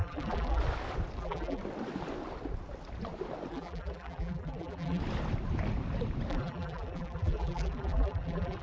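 Wind buffeting the microphone as a low rumble that eases for a couple of seconds and comes back, over choppy lake water lapping and splashing close by.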